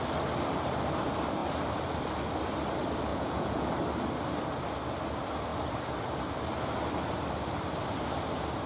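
Steady rush of surf and wind, mixed with the low rumble of a fishing boat's engine as it comes in through the waves.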